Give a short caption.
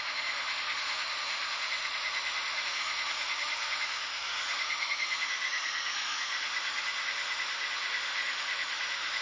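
Milwaukee Hole-Shooter corded drill spinning an abrasive wheel at low speed against wet glass pool tile, scrubbing off calcium deposits: a steady whine over the wet grinding of the wheel.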